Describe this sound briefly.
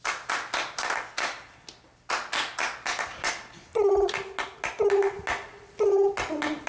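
An a cappella vocal-play performance starting up.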